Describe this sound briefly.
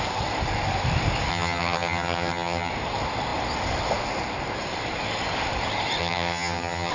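1/8-scale electric RC buggies running on an off-road track, heard faintly under a steady outdoor noise bed.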